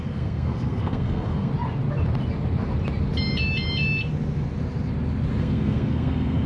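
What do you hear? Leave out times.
City bus engine and road noise heard from inside the cabin while cruising on a highway, a steady low drone.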